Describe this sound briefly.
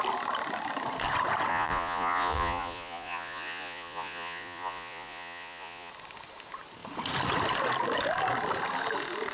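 Scuba diver breathing underwater through a regulator.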